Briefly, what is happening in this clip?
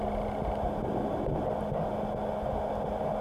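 Steady rushing of water in an artificial stream, with a constant low hum and scattered soft knocks throughout.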